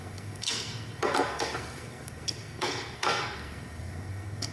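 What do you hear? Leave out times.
Scattered sharp metal clicks and taps, some singly and some in quick clusters with pauses between, from a small hand driver working the clamp screws of a billet aluminium clutch perch on a motorcycle handlebar as they are snugged up.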